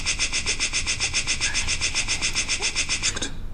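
A rapid, even ticking, like an impact sprinkler's fast return stroke, done as the punchline of the sprinkler joke. It stops abruptly a little before the end.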